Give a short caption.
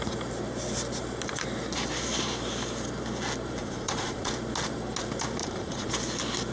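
Scattered light clicks and scrapes of small plastic TSA lock parts being handled and prodded with a screwdriver tip, over a steady low hiss.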